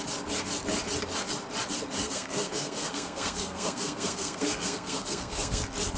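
Hand wire brush with steel bristles scrubbed rapidly back and forth over a freshly welded steel plate, cleaning off the weld. The strokes are scratchy and even, about five a second.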